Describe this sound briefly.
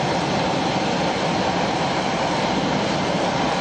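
Jet engines of an Airbus A350-900 (Rolls-Royce Trent XWB) running as the airliner rolls out along the runway after touchdown. A steady, even noise with a faint whine in it.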